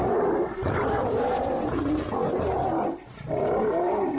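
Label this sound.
lion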